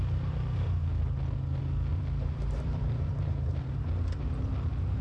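Side-by-side UTV engine running steadily as the machine crawls up a rock face.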